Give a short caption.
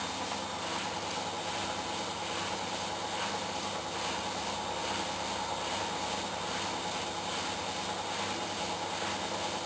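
Candy GO4 1274 LH front-loading washing machine spinning at 800 rpm: a steady, even whine over a low hum and rushing noise as the drum turns at constant speed.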